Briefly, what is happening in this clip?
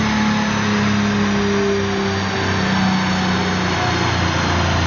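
Ferrari F12's naturally aspirated 6.3-litre F140 V12, remapped for higher-octane, higher-ethanol fuel, running on a chassis dynamometer. It idles.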